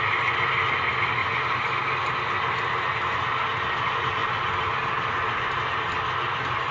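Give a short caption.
HO-scale model coal train rolling past, a steady run of loaded hopper cars with metal wheels on the rails.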